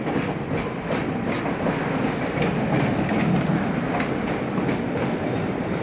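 Chicago 'L' rapid-transit train, a 2600-series car, rolling along the elevated track. A steady rumble carries frequent clicks of the wheels over the rail joints.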